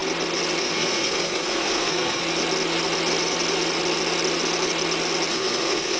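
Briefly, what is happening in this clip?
Bosch PWS angle grinder running steadily, its wheel grinding a hardened steel ball screw as it turns in a small lathe's chuck. The grinding makes a continuous high hiss over a steady hum.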